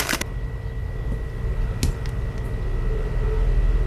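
Plastic or paper packaging crinkling briefly, then a single click about two seconds in, over a low steady room hum.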